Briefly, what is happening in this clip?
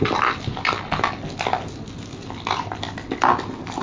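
A Welsh corgi chewing and tearing at raw meat with skin and bone: wet smacking and gnawing, broken by frequent sharp crunches at an uneven pace.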